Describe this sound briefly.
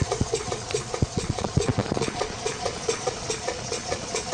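Homemade miniature twin-cylinder engine running and turning its string-belt pulley drive.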